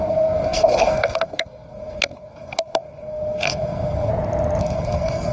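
Hooked bass being reeled to a kayak, splashing and thrashing at the surface: a quick run of sharp splashes and knocks in the first few seconds, over a steady hum.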